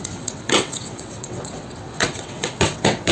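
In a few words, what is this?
tapping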